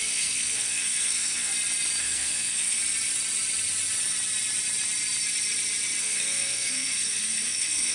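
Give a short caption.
ARC MT-006 four-pawl rear mountain bike hub buzzing as the wheel freewheels.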